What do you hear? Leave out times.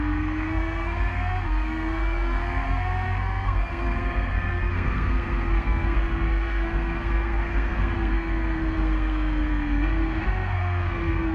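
BMW S1000RR inline-four sport-bike engine under way on track, heard from the bike itself.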